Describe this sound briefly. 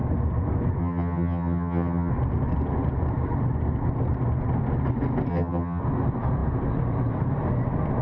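Zierer Tivoli family coaster train rolling along its steel track, a steady rumble of the wheels heard from on board the train.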